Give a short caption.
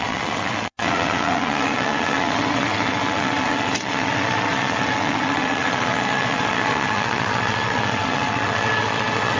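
Tractor diesel engine running steadily under load as the tractor drives through mud, heard from inside the cab.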